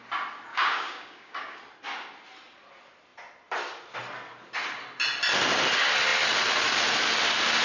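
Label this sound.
hammer drill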